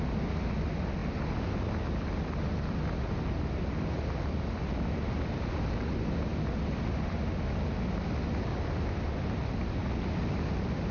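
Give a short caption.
Cessna 172 in flight: the steady drone of its engine and propeller mixed with wind rushing over a wing-mounted camera.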